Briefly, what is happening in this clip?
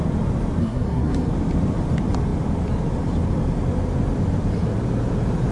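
Steady road and engine rumble of a moving car, heard from inside.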